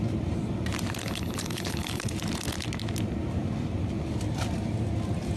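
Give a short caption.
Steady low hum of supermarket ambience in front of a refrigerated display case.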